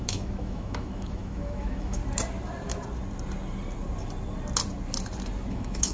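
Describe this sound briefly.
Scattered small clicks and taps as a metal-tipped tool and fingers pry the circuit board out of a Nokia smartphone's housing, over a steady low hum.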